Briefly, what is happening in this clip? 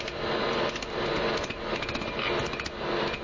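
Blacksmith's hand hammer striking a red-hot steel connecting rod from a Harley-Davidson WLA-42 engine on an anvil, in quick runs of blows, while the rod is drawn out into a knife blade. A steady hum runs underneath.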